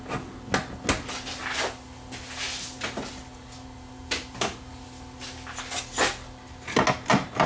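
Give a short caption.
Handling sounds from an upside-down turntable during reassembly: scattered clicks and knocks of its plastic and metal parts.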